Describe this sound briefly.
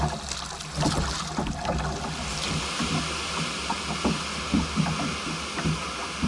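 Kayak paddling on choppy water: paddle-blade splashes and sharp knocks of water and paddle against the plastic hull.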